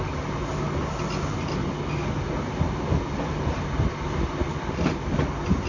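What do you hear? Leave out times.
Onboard running noise inside a ScotRail HST passenger coach on the move: a steady rumble and low hum of the wheels on the rails. Scattered short clicks and knocks from the track come through it.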